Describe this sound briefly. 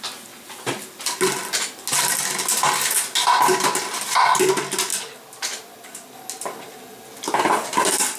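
A bottle clattering and scraping across a tiled floor in irregular bursts as a German Shepherd pushes it along with his nose.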